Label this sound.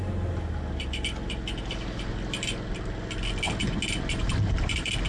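fishing reel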